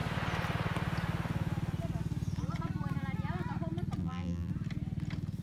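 Small motorcycle engine idling steadily, with a fast, even low pulse. People's voices come in over it about halfway through.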